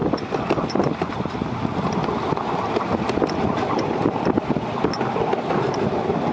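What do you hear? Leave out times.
Miniature railway train running, heard from on board: the locomotive's small engine running steadily, mixed with the rumble of the wheels on the track.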